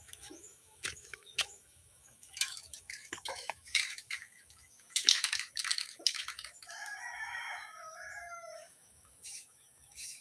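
A rooster crows once, a call of about two seconds starting about six and a half seconds in. Before it come scattered sharp clicks and scuffs.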